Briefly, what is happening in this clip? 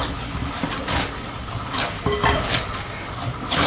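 Hands kneading a stiff yeast dough in a ceramic bowl: faint, irregular soft knocks and rubbing, with the bowl now and then knocking lightly.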